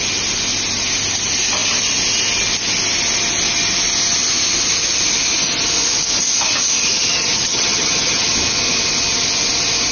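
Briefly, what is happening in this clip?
Automatic eyelet machine with hot-air sealer and folder running: a steady hiss of air.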